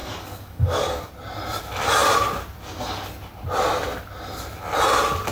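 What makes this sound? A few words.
breathing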